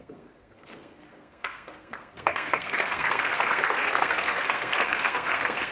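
Audience applauding: a few scattered claps, then full applause breaking out about two and a half seconds in.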